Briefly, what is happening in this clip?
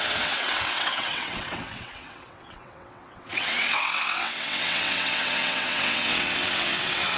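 Corded jigsaw cutting through a plastic bumper cover.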